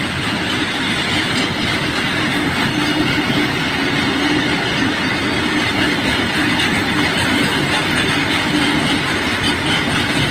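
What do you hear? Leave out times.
A long freight train of tarpaulin-covered open wagons rolling past, a steady rumble and rattle of steel wheels on rail.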